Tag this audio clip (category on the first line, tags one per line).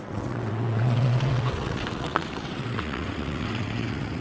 Soundscapes > Urban
Car
vehicle